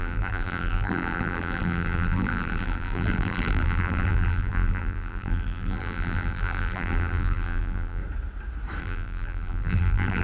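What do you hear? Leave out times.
Uneven low rumbling and muffled thumps on the microphone.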